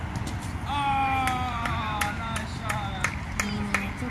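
A high-pitched voice calls out in one long drawn-out shout that falls slightly in pitch, starting about a second in, amid other calling voices; several sharp knocks come in the second half.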